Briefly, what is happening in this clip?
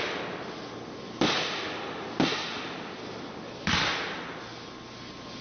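Aerial firework shells bursting.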